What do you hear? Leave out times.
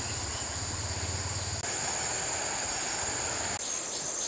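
Steady, high-pitched chorus of insects, running on through cuts between shots.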